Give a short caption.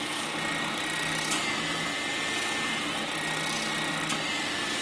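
Triton oscillating spindle sander running steadily with a wavering whine while an end-grain oak block is pushed along its sanding drum and planed flat against the jig's fences.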